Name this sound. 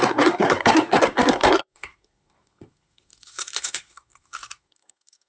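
tortilla chips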